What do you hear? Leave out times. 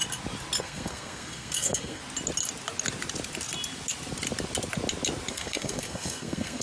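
Metal spoons clinking and scraping against small glass tumblers as drinks are stirred and handled, in quick irregular taps.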